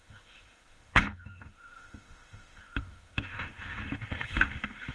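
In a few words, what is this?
football kick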